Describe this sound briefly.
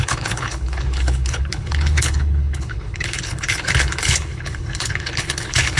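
Plastic parts of a transforming robot action figure being handled, clicking, snapping and rubbing as the joints and panels are moved: many irregular clicks at an uneven pace.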